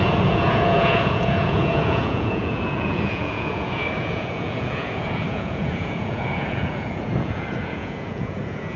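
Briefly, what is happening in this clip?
Beriev Be-200 amphibious jet's two Progress D-436TP turbofan engines in a low display pass, running loud and steady.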